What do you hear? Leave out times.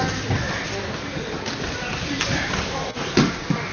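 Jiu-jitsu students grappling on training mats: several dull thuds and shuffles of bodies and bare feet on the mats.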